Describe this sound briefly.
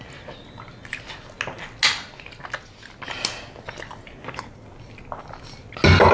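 Close-miked chewing and lip-smacking of soft donuts, with scattered small clicks.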